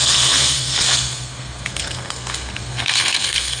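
Rustling and crackling of oil palm fronds at the crown as a long-pole harvesting sickle (egrek) is pulled through them. There is one bout lasting about a second, then a second, crackly bout about three seconds in.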